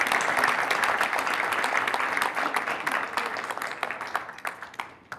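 Audience applauding. The clapping is loudest at first and fades gradually, thinning to a few scattered claps near the end.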